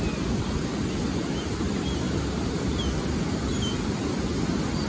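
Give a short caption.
Outdoor wind buffeting the microphone, a steady low rumble, with a few faint bird chirps scattered through.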